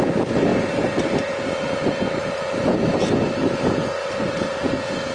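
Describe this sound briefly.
New Holland T7070 tractor's six-cylinder diesel running steadily under load while pulling a tillage cultivator through the soil, with a constant high whine over the engine.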